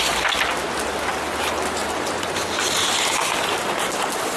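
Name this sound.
rain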